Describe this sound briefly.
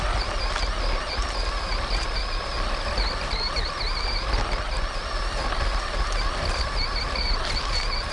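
Electric motor and gears of a 1/18-scale 4WD RC truck whining, with the pitch rising and falling with the throttle as it drives over gravel and grass. It is heard up close from a camera mounted on the truck.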